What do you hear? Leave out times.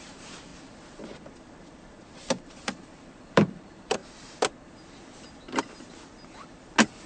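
A dozen or so sharp clicks and knocks at irregular intervals over a steady low hum.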